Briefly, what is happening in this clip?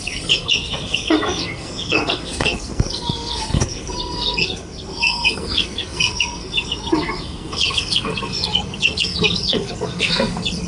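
Several young chicks peeping almost without pause in quick, high-pitched cheeps, with a few sharp knocks now and then.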